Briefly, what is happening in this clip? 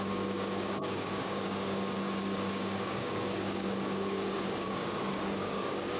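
Pumps and machinery of a water-filtration life-support plant running: a loud, steady hum with a few held tones over a constant hiss.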